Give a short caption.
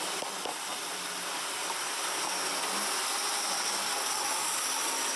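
Hornby OO gauge Class 37 model locomotive running with four coaches around the layout: a steady purring motor whirr with scattered clicks.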